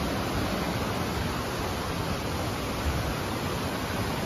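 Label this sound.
waterfall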